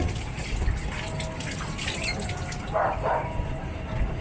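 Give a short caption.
Chicken wings frying in oil and juices in a wok, with a steady sizzle and crackle.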